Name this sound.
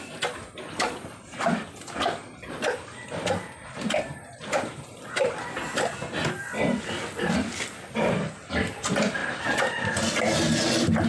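pig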